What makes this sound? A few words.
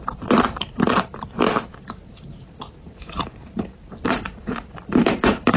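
chewing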